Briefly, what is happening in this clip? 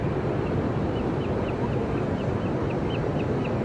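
Ocean surf breaking and washing up the beach in a steady rush.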